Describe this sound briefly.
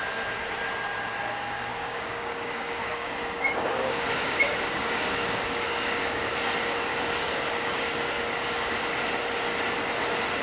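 Running sound inside a JR 205 series 5000-subseries electric train: wheels rumbling on the rail under a steady hum from the Toyo IGBT VVVF inverter and traction motors.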